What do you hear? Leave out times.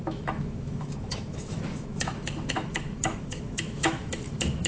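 Aluminium foil crinkling and crackling as it is folded and pressed over the mouth of a glass Erlenmeyer flask.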